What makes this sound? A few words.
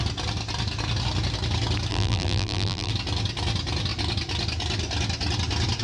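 car engine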